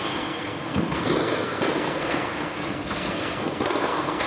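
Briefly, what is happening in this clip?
Tennis rally on a clay court: racket strikes on the ball and ball bounces, heard as repeated thuds over a steady background noise in a large hall.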